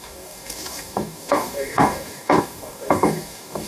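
About seven irregular sharp knocks and clicks from dough ingredients being worked in a mixing bowl with warm water added, starting about a second in.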